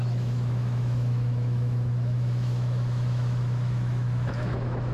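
Motorboat engine running steadily under way: a constant low drone, with wind and rushing water noise over it.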